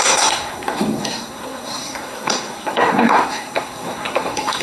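Soft, scattered clatter of dishes and utensils at a dining table while people eat, in a few short bursts: the most distinct just after the start and about three seconds in.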